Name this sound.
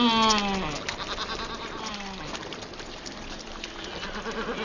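penguin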